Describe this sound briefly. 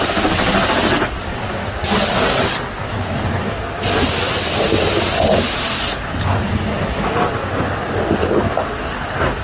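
Carpet extraction wand hissing as it sprays and sucks up water in repeated strokes.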